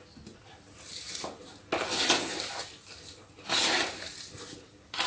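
Hands tossing macerating sliced apples in a plastic mixing bowl: the slices shift and rub against each other and the bowl in three main short bursts, with softer handling between.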